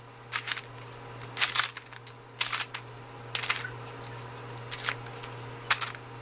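Parchment paper rustling and crinkling as pan-fried pancakes are picked off a wire rack and laid onto it by hand, a short rustle about once a second, over a faint steady low hum.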